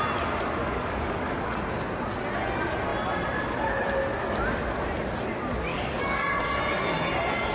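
Spectators chatting in a large ice arena: a steady murmur of indistinct voices, with nearby voices getting louder about five and a half seconds in.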